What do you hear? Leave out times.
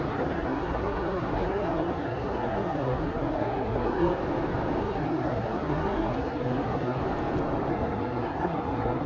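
Steady cabin drone of a Pilatus PC-12's single Pratt & Whitney PT6A turboprop engine and airflow during the departure climb.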